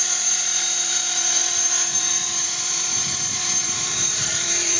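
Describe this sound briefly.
Electric T-Rex 450 Pro RC helicopter with a five-bladed main rotor hovering low on a test hop: a steady high-pitched motor whine over the whir of the rotor blades.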